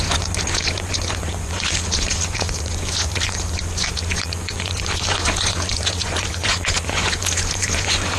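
Cat chewing and crunching a mouse right at the microphone: a run of irregular crunches and clicks, several a second, with a few sharper crunches along the way.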